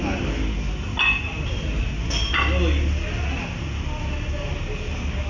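Two sharp metallic clinks of gym weights, about a second apart, the first the louder, over a steady low rumble of the gym.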